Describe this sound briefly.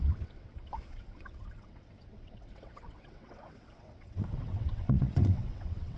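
Canoe being paddled on choppy water in wind: a low wind rumble on the microphone and water splashing.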